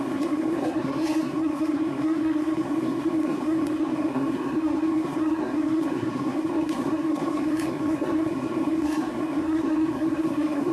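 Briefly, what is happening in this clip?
Steady hum of an induction cooktop heating a pan of water, with a few soft knocks and squishes of a dal masher working boiled mung dal in an aluminium pot.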